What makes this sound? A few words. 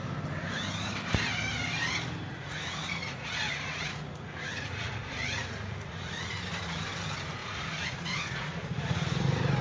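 vehicle engine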